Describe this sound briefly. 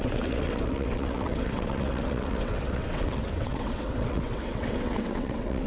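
Mountain bike rolling fast down a dirt singletrack: a steady rush of tyre noise and wind on the camera microphone, with small rattles from the bike over the bumps.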